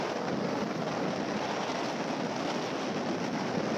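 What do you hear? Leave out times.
Steady wind buffeting the microphone over the rush of water, heard from aboard a moving motorboat.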